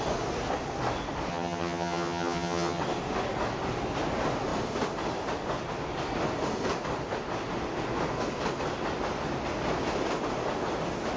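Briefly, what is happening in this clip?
A New York City Subway J train running past on elevated track, its wheels clacking over the rail joints in quick repeated clicks over a loud rumble.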